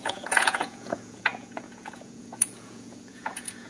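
Small metal clicks and taps of a bolt and engine-guard bracket being handled as the bolt is started by hand into a threaded hole in the motorcycle frame: a quick cluster near the start, then single ticks about once a second, over a faint low steady hum.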